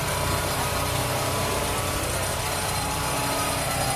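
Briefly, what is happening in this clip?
Chainsaw engines running steadily, their whine rising and falling over a constant low engine hum.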